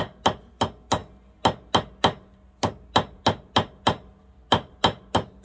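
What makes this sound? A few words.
hammer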